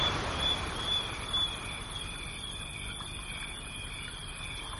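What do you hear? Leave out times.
A steady, high-pitched, evenly pulsing insect trill, like a cricket's chirping, over a low hiss that swells and fades several times.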